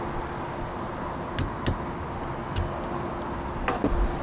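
A handful of sharp clicks from a torque screwdriver, set to 2.5 Nm, turning a hex screw in a 3D-printed PLA test lever. The loudest two come close together near the end, over a faint steady hum.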